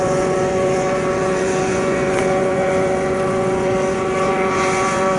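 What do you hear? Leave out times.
Paracoupe ultralight aircraft in flight, its Kawasaki 340cc two-stroke engine and propeller running steadily at a constant pitch.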